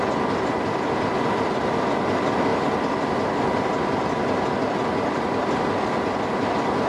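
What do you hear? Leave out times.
Class 33 'Crompton' diesel locomotive standing with its Sulzer eight-cylinder engine running.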